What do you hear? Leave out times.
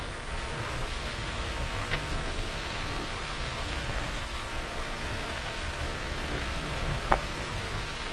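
Steady rushing of river water, an even hiss-like noise with a low hum underneath and a couple of faint clicks.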